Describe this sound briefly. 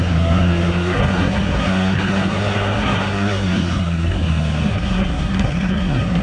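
A stock car's engine running hard, heard from on board the car.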